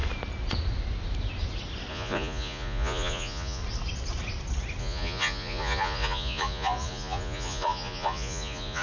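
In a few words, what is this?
water pouring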